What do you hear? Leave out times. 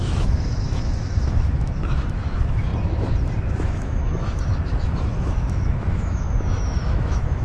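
Outdoor walking ambience on a wet paved path: footsteps under a steady low rumble.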